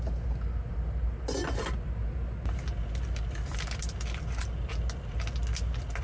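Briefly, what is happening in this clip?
Crinkling of instant ramen and seasoning packets being torn and emptied into an electric cooking pot, with small clicks from handling the pot, over a steady low rumble.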